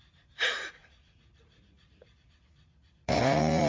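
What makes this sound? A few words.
animal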